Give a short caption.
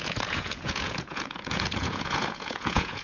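Clear plastic packaging bag crinkling as it is handled and opened by hand.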